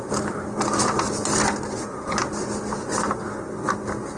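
Hands handling small model-rocket kit parts and paper instructions: scattered light rustles and clicks over a faint steady hum.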